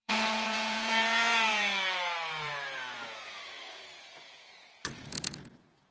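Electric palm sander running at full speed; about a second in it is switched off, and its motor whine falls steadily in pitch and fades as it winds down. A short clatter near the end as the sander is set down on the board.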